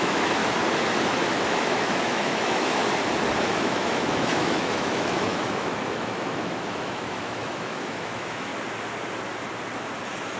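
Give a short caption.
Pacific Ocean surf: waves breaking and white water rushing in against jetty rocks.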